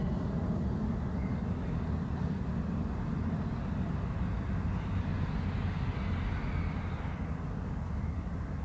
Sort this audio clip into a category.
Soundscapes > Urban